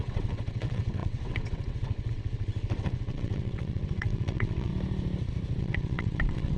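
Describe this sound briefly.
2019 Polaris Sportsman 450 ATV's single-cylinder engine running under load while climbing a rocky dirt trail, with frequent clicks and clatter from stones and the machine over the rough ground.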